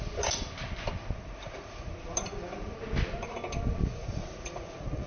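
Scattered sharp metal clicks and light knocks as a printing plate and its clamp are handled on an offset press's plate cylinder. The sharpest click comes about half a second in.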